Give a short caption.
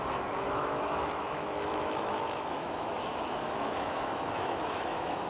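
A field of dirt-track stock cars racing together, their engines making a steady combined drone whose pitches rise and fall as cars run through the turns and down the straights.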